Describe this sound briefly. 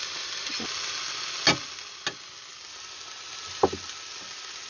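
Chicken and vegetable stir fry sizzling steadily in a frying pan.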